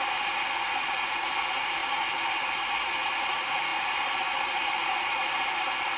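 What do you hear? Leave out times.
Small electric motor and gears of a battery-powered toy train whirring steadily with a high whine.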